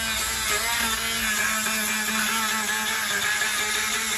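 Corded Dremel rotary tool running at high speed, cutting through the plastic mesh of a lawnmower grass-catcher insert; its steady whine wavers in pitch as the cutting bit loads up in the plastic.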